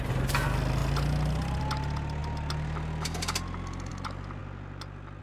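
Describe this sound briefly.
An engine running steadily, with a faint slowly rising whine over it and a few sharp clicks.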